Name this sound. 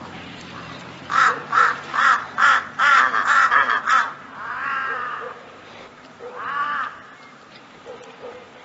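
bird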